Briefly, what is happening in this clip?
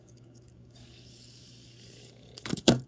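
Handling noise of a fidget spinner being fiddled with in a hand close to the microphone: light scraping over a low steady hum.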